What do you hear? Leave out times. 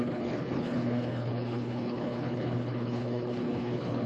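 Dixon zero-turn mower's engine running loud while a newly fitted deck belt is tested.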